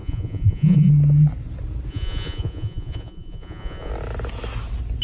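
A loud low hum, lasting under a second, cuts in and out sharply about half a second in. Near the end comes a short high beep from the Lexus LX470's navigation touchscreen as a button is pressed.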